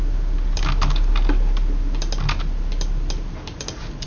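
Irregular light clicks and taps from computer input at a desk, about a dozen spread unevenly after the first second, over a steady low hum.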